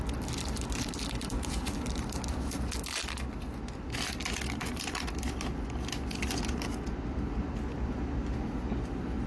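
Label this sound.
foil wrapper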